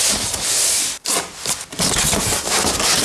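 Cardboard packaging of a laptop being unpacked: box parts rubbing and sliding against each other, a sharp knock a little under one and a half seconds in, then a run of light knocks and rustles as inner boxes are lifted out.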